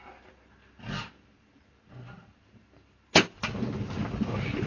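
Two short wildebeest grunts, then a single sharp crack of a Mathews compound bow being shot. At once the herd of blue wildebeest and zebra bolts, their hooves making a steady thundering rumble on the dry ground.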